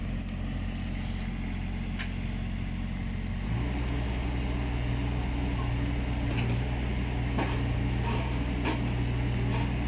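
Kubota U25-3 mini excavator's diesel engine running steadily. About three and a half seconds in it steps up to a higher, louder speed and holds there, with a few light clicks.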